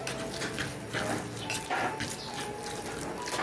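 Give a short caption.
Metal spoon stirring a ground-pork and vegetable mixture in a ceramic bowl, clinking and scraping against the bowl in irregular knocks.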